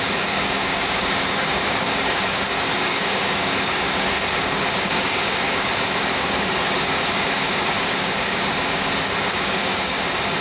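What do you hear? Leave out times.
Turbocharged engine running steadily at about 900 rpm, loud and even, with a steady high whine over it.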